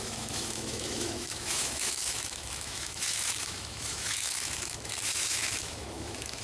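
Footsteps crunching through a thick layer of dry fallen leaves, a crisp crackle with each step about once a second.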